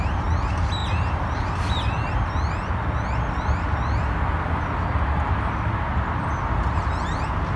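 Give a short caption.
2020 Toyota Tundra's 5.7-litre i-FORCE V8 idling steadily.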